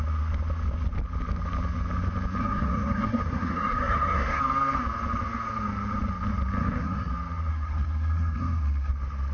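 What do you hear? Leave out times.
Racing kart engine heard from the kart's onboard camera, revving up and down through the corners, its pitch climbing and falling several times, over a constant low rumble.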